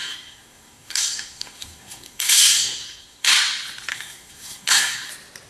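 Sharp metallic clacks, five of them about a second apart, each with a short ringing tail, as a Sig Sauer MCX Rattler rifle is reassembled after a trigger swap.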